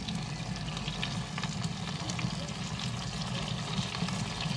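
Whole chicken sizzling in a pot inside a hot smoker at close to 160 degrees: a steady frying hiss with scattered small crackles.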